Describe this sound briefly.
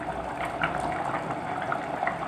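Rice polao simmering in a pan of boiling water, a steady bubbling with scattered small pops.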